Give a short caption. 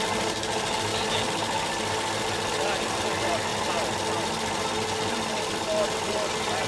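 Melco embroidery machine running steadily as it stitches lettering onto fabric, with warbling voice-like sounds mixed over it.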